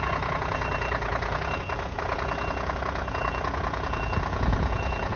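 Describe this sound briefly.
Scania P114 truck's diesel engine running.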